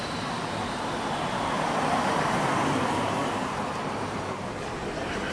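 City street traffic noise: a steady rush that swells around the middle and then eases off, as of a vehicle going by.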